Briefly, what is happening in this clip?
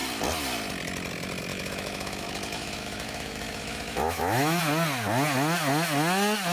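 Two-stroke chainsaw idling with a couple of quick throttle blips.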